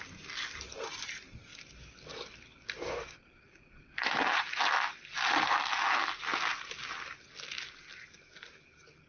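Dry crumbled soap and starch-filled heart-shaped soap shells crunching as hands squeeze and crush them, a dense run of crisp crunches. After a short pause about three seconds in comes the loudest crunching as the soap hearts are crushed, tailing off near the end.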